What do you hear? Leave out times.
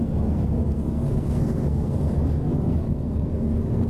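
Steady drone of a moving Scania K113 coach, heard from inside the passenger cabin: its diesel engine running under way with road and wind noise.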